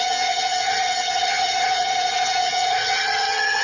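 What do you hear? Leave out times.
Brushless DC electric mid-drive motor spinning up with no load, its whine made of several tones that rise and fall together with motor speed.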